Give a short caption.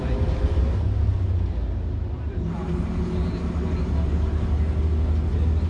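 Preserved Ailsa double-decker bus's engine and drivetrain heard from inside the saloon as the bus pulls away and accelerates.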